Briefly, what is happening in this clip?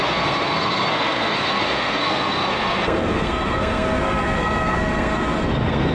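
Airliner jet engines running: a steady rushing noise with a constant whine.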